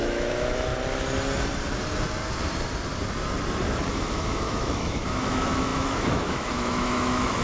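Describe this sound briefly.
Kawasaki Ninja 1000's inline-four engine accelerating through the gears.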